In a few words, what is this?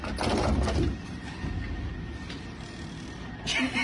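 door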